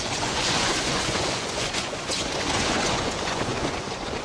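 Steady rush of a small, fast-flowing river's current.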